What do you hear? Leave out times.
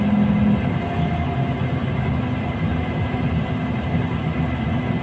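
Heavy-vehicle diesel engine idling steadily, with a strong low hum.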